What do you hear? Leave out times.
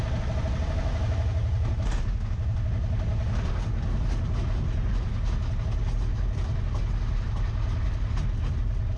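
Aeronca C3's two-cylinder engine running at taxi power with the propeller turning, heard from the cockpit, its exhaust valves freshly cleaned and lapped.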